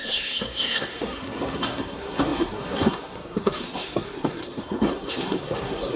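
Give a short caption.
Railroad tank cars rolling past at close range, steel wheels knocking and clacking over rail joints in many irregular sharp knocks over a steady rumble, with patches of high hissing now and then.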